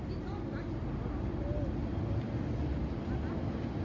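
Outdoor street ambience: a steady low rumble with faint, scattered voices of passers-by.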